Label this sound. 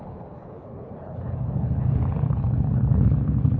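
vehicle engine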